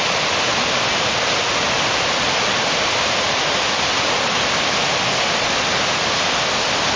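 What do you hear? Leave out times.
Potomac River rapids at Great Falls in high water: whitewater pouring over and around rocks in a steady, loud rush.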